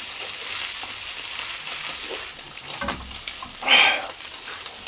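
Small pieces of beef sizzling in a frying pan on a portable gas burner: a steady frying hiss that turns briefly louder about four seconds in.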